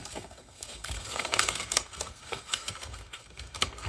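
Paper banknotes rustling and crinkling softly as they are handled and slipped into a clear plastic binder pocket, with scattered faint ticks.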